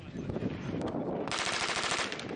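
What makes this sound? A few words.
rifle gunfire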